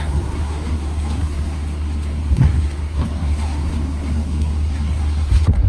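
Inside a car in heavy rain: the engine runs with a steady low rumble under an even hiss of rain on the glass and bodywork. A single knock comes near the end.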